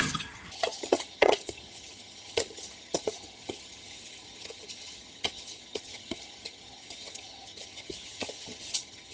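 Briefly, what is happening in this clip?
Hands handling thin rolled dough on an oilcloth table.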